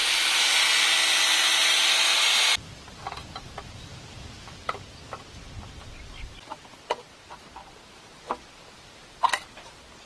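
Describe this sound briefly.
Handheld corded electric drill running on blue PVC pipe.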